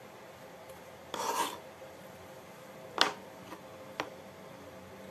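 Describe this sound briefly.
Kitchen-prep handling sounds: a ceramic bowl and utensils clink and knock on the counter and cutting board.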